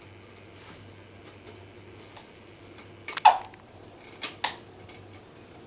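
African grey parrot moving about inside a hanging play tube: a few sharp clicks and taps. The loudest comes about three seconds in, and two quicker ones follow about a second later.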